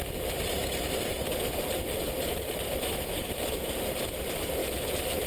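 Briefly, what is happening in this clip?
Class 33 (2-10-0) steam locomotive S 33-037 under way, heard from right beside its running gear: a steady, loud mix of engine, wheels on rail and rattle, without a break.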